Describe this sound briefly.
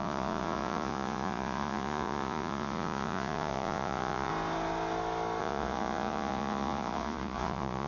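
Racing car's engine heard from inside the cockpit under hard use on track. The pitch climbs steadily as the car accelerates and drops at gear changes or braking.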